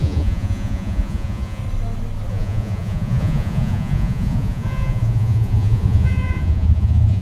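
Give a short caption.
Ambient street noise: a steady low traffic rumble broken by several short vehicle-horn toots, with indistinct voices in the background.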